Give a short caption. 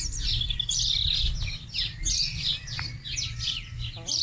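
Small birds chirping busily and without pause, with hens clucking now and then, over a low rumble.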